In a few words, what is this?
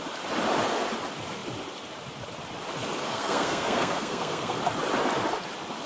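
ocean waves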